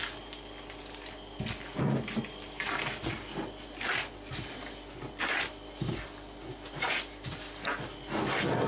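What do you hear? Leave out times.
Bread dough being mixed and kneaded by a gloved hand on a ceramic plate: irregular slaps and knocks of dough and hand against the plate, in two busy spells.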